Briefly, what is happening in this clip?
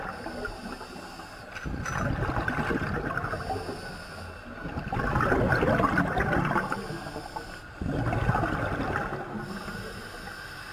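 Scuba regulator breathing heard underwater.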